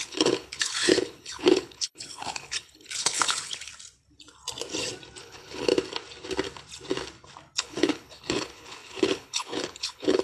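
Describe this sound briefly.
Crushed ice being chewed.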